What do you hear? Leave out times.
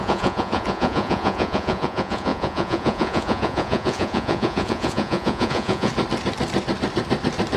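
LMS Stanier Class 8F 2-8-0 steam locomotive hauling a heavy freight train, its exhaust beating rapidly as it approaches and passes.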